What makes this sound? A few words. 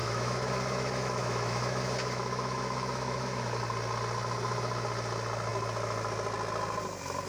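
backhoe loader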